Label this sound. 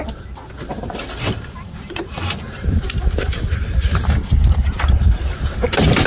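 rooster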